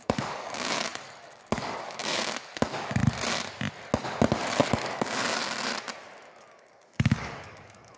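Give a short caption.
A multi-shot consumer firework fires from the ground.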